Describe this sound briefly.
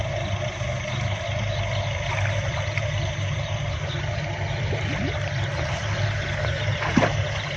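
A steady low drone like a distant engine, over light water sloshing from a man wading and groping by hand in a shallow muddy canal.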